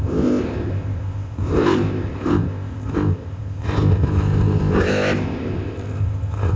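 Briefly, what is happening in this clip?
Monster truck supercharged V8 engines revving hard in repeated throttle bursts, each rising and falling in pitch, over a steady low rumble.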